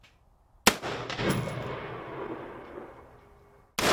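Two shots from an M4-platform semi-automatic rifle, about three seconds apart, the first about a second in and the second near the end. Each is a sharp crack followed by a long echo that slowly dies away.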